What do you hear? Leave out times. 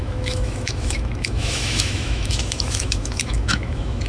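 Stray kittens eating dry food from a plastic dish, with scattered sharp clicks and crunches.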